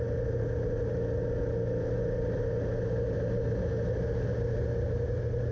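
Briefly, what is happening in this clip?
Motor vehicle engine running steadily at road speed, with road and wind noise.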